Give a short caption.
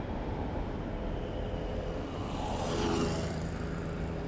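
City street traffic: cars and other vehicles running and passing, with a steady low engine hum.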